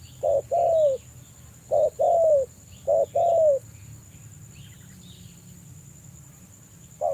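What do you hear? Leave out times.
Spotted doves cooing.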